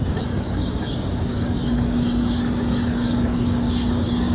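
Steady, high-pitched drone of insects in the trees, with a low steady hum that comes in about one and a half seconds in.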